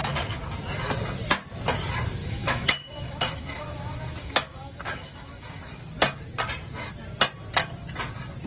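Metal spatula clanking and scraping on a large flat tawa griddle as fish katakat is chopped and stirred, with irregular sharp clacks over a steady sizzle of frying.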